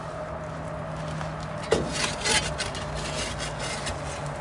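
Long-handled shovel scraping ash and coals in a wood boiler's firebox: a sharp scrape about two seconds in, then a few shorter scrapes, over a steady low hum.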